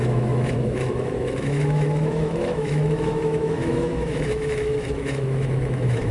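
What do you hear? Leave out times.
Renault Twingo rally car's engine pulling hard on a gravel road, heard from inside the cabin: the revs climb and drop back again and again as it goes through the gears. Gravel clatters and pings against the car throughout.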